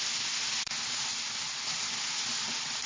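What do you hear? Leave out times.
Chicken cutlets sizzling in hot oil in a cast-iron skillet.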